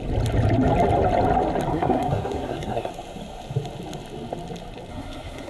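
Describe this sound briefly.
Scuba regulator breathing, heard underwater.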